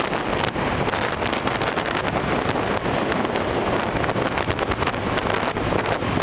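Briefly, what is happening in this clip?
Steady, loud wind noise buffeting the microphone of a camera held by a rider on a moving motorcycle, with the motorcycle's engine running low underneath at road speed.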